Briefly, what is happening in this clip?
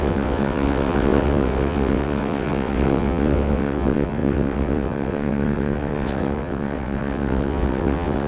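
Wind rushing over the microphone of a camera riding on a moving e-bike, with tyre noise from the asphalt underneath.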